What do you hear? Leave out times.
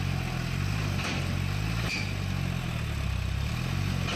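Diesel tractor engine running hard under heavy load.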